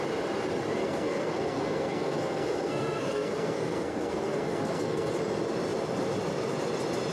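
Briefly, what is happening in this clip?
Double-deck car-carrier freight wagons rolling past close by: a steady rumble and clatter of wagon wheels on the rails, with a faint high squeal.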